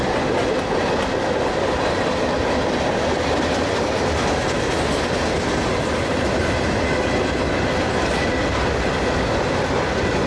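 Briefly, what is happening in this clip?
Freight cars of a long mixed freight train rolling past close by: a steady, loud noise of steel wheels on rail.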